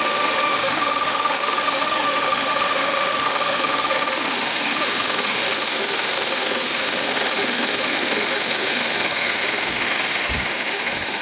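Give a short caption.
CNC milling machine's spindle running as an end mill cuts a clear plastic block in a detail clean-up pass after the rough cut.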